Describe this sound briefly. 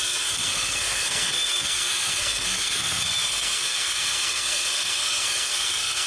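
Electric hand mixer running steadily with a high whine, its beaters beating eggs in a glass bowl, with occasional low knocks.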